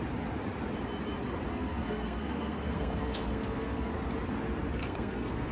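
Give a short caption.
St. Louis MetroLink light rail train approaching and pulling into an elevated station: a steady low rumble and running noise.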